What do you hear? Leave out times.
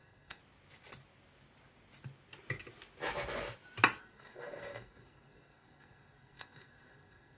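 Curved scissors snipping spun deer hair on a fly's head.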